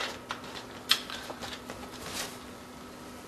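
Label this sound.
clicks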